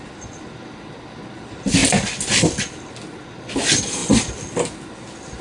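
Cats scuffling in a cardboard box: two short bursts of cardboard scraping and knocking, about one and a half seconds in and again about three and a half seconds in, as they paw and swat at each other.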